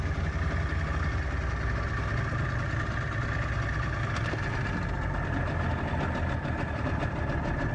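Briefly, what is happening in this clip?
Suzuki 15 hp outboard motor running steadily, pushing the small boat along.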